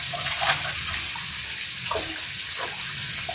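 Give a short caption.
Water in a basin at a cattle trough sloshing and dripping in small, irregular splashes over a faint steady background hiss.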